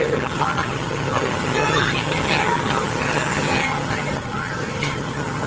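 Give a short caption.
Fire engine's engine running steadily.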